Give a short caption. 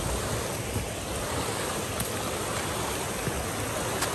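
Steady rush of water from a small rocky stream cascading over rock ledges, with a few faint ticks over it.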